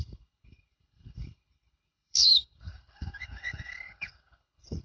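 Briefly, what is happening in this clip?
Oriental magpie-robin (kacer) singing.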